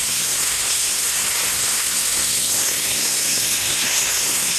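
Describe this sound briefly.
Jianken ATC spindle on a CNC router running at high speed while a 1/32-inch two-flute endmill cuts two-ply acrylic: a loud, steady hiss with a faint high whine.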